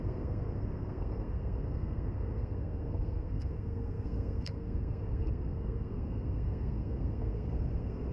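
Steady rumble of highway traffic, with a single sharp click about four and a half seconds in.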